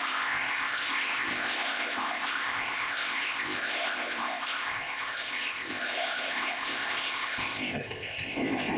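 Toilet flushing, water rushing and swirling through the bowl; the sound cuts off suddenly near the end.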